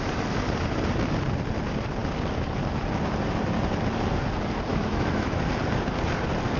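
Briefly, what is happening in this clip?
Onboard sound of a pure stock race car at racing speed: its engine running hard, loud and steady, with the engines of the closely following and leading race cars mixed in.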